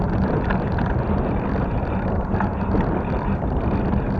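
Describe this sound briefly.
Wind rushing over the microphone and tyre rumble from a mountain bike rolling along a paved path.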